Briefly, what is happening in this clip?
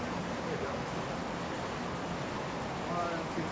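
Steady background noise that holds at an even level throughout.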